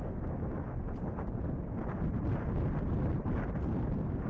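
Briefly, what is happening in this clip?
Mountain bike riding over a rocky dirt trail: loud wind buffeting on the camera microphone, with the tyres crunching over gravel and frequent sharp clicks and rattles from the bike over rough ground.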